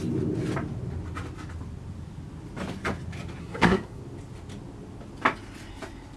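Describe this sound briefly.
Pallet-wood boards being handled and shifted about: irregular wooden knocks and scrapes.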